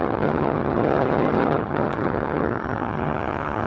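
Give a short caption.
Wind rushing over the microphone of a camera on a moving bicycle: a steady, loud rumble of noise.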